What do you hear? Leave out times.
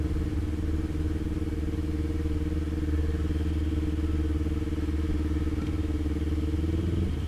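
Kawasaki Z250 parallel-twin engine heard from the saddle while riding slowly: a steady engine note.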